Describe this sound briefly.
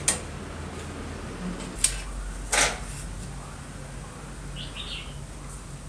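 Small metal parts of a Royal typewriter clicking and tapping as a screwdriver works at a metal rail and a metal slide is fitted onto it: about a dozen sharp, separate taps.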